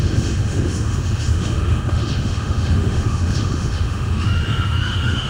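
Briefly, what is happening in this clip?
Outdoor ambience: a steady low rumble under a chorus of calling insects or frogs.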